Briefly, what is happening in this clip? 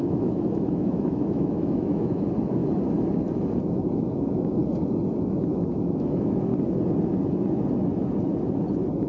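Cabin noise of an Airbus A320 on its landing rollout with the spoilers deployed: a loud, steady rush of engine and airflow noise mixed with the rumble of the wheels on the runway.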